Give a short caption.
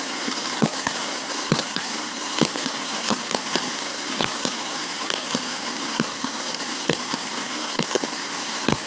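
Electrical crackle on the recording.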